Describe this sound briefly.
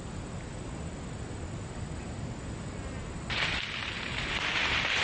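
Low steady outdoor background.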